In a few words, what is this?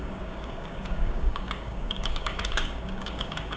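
keyboard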